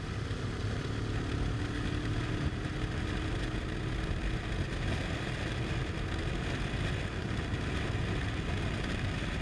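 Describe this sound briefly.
Motorcycle riding along an open road, its engine running under a steady rush of wind on the bike-mounted camera's microphone.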